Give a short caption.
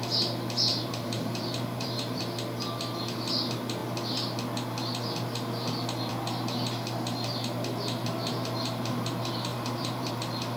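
Steady low hum under a constant hiss.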